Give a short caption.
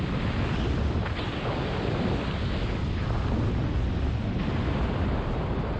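Loud, steady rush of wind buffeting the microphone of a speedflyer's body-mounted camera during a fast, low glide on final approach.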